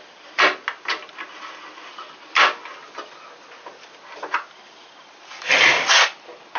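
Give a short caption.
Hand tools clicking and knocking against metal as bolts on a motorcycle's rear fender are worked with a wrench.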